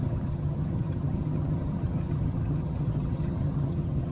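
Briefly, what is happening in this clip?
Airbus A321 jet engines at takeoff power heard inside the cabin as the airliner lifts off and climbs: a loud, steady low rumble with a faint steady tone above it.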